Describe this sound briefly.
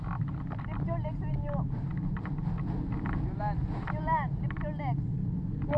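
Low, steady rumble of wind buffeting the camera microphone.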